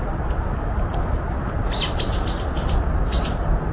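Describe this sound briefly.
Small birds chirping in the trees: several runs of quick, high, repeated notes, with fainter single calls between them, over a steady low background rumble.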